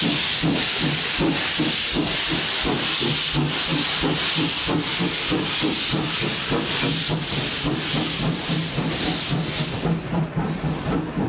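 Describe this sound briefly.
0-4-0 saddle-tank steam locomotive starting away with a train: a loud steam hiss, with the cylinder drain cocks open, under exhaust beats that come faster and faster as it gathers speed.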